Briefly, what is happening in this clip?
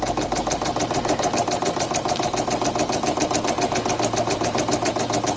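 A Cyldon 13-2 toy steam engine with a semi-rotative valve running steadily on live steam from a gas-fired boiler, its exhaust and mechanism beating fast and even.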